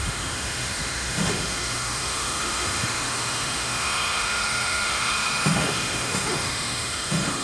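Toshiba Shibaura TX-16 vertical boring mill running under power: a steady mechanical hum with a high steady whine, and a few short knocks about one and a half, five and a half and seven seconds in.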